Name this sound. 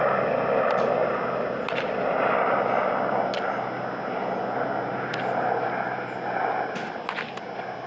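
baseball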